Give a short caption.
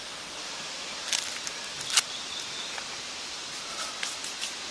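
Steel shashlik skewers clinking a few times as grilled lamb is pulled off them onto a board, over a steady outdoor hiss.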